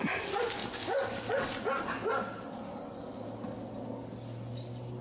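A dog giving about five short, pitched yips or whines in quick succession, eager to play fetch. A faint steady low hum runs underneath.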